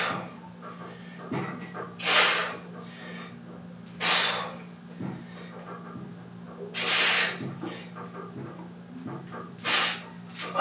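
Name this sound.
breathing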